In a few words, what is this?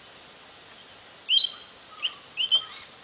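cockatoo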